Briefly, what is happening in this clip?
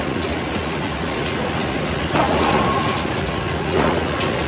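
Circular sawmill running and sawing poplar logs.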